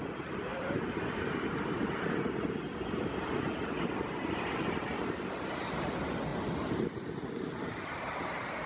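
Airbus A380 airliner landing close by, its four jet engines giving a loud, steady rumble of jet noise.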